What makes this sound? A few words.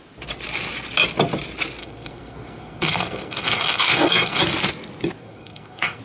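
wrapping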